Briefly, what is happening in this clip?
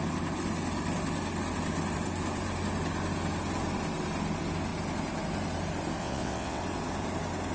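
Deutz-Fahr M 1202 E combine harvester running as it cuts grain: a loud, steady mechanical drone from its engine and threshing machinery.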